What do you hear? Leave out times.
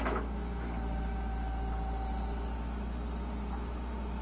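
Hitachi EX120 long-arm excavator's diesel engine running steadily under work, with irregular sharp metallic clanks and knocks as the bucket and boom work through banana trunks. A short whine from the hydraulics rises now and then.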